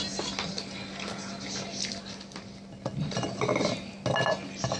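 Cutlery clinking against a ceramic dinner plate as food is picked up and moved around. There are scattered light clicks, then a cluster of sharp, ringing clinks between about three and a half and four and a half seconds in, over chewing.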